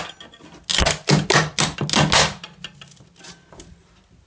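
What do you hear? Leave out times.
Wooden door casing being pried and pulled off the door jamb: an irregular run of sharp cracks, snaps and knocks.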